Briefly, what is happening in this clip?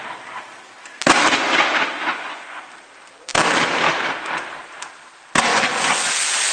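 Fireworks cake firing.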